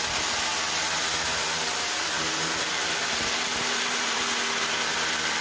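Steady machine hum with an even hiss, holding at one level and falling away near the end.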